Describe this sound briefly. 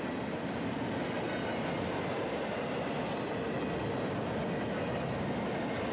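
Double-stack intermodal container well cars rolling past at close range: a loud, steady rumble of steel wheels on the rails. Faint high wheel squeal runs through it, with occasional clicks over the rail joints.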